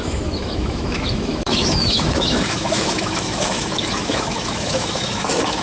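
Water trickling and splashing from a small solar-powered garden fountain pump, with small birds chirping.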